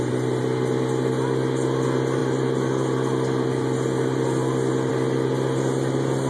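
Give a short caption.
Polaris RZR side-by-side's engine running steadily while driving, its pitch rising and easing off a few times as the throttle changes.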